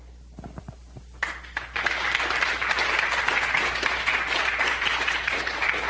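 An audience applauding: a few scattered claps, then the whole room breaks into steady clapping about a second in.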